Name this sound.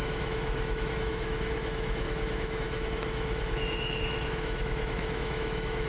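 diesel locomotive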